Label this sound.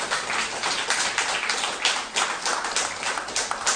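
applause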